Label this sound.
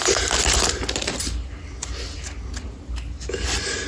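foil wrapper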